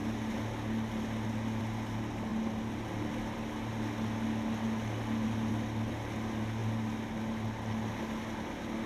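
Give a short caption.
Small boat's motor running steadily underway: a constant low hum, with rushing water and wind noise over it.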